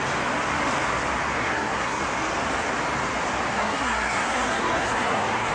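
Jet engines of an Emirates Boeing 777-300ER, its two GE90-115B turbofans, running with a loud, steady rushing noise.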